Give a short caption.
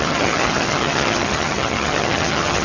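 Heavy rain falling on a greenhouse's corrugated roof and the ground outside: a steady, dense hiss, loud enough to drown out talk.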